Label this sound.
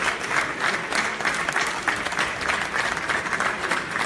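applause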